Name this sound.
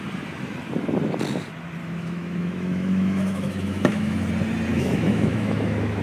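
car engine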